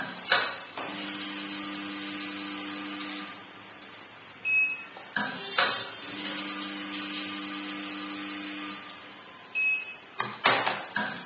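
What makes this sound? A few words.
filling machine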